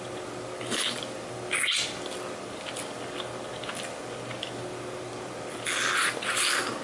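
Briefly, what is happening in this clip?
Crab shell being cracked and picked apart by hand, with crab meat eaten from the fingers: a few short crackles and crunches.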